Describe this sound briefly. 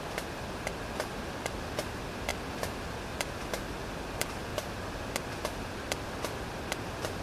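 Sperm whale echolocation clicks picked up by a deep-sea hydrophone.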